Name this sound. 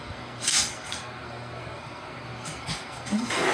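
handling noise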